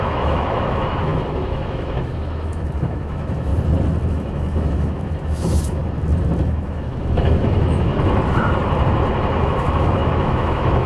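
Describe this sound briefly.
Cabin running noise of a KiHa 187 series diesel railcar at speed: the diesel engine's deep drone under wheel-on-rail rumble.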